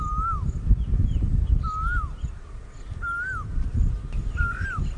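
A bird calling four times, about once every second and a half: each call a held whistled note that rises briefly and then drops away, with faint high chirps between, over a loud, uneven low rumble.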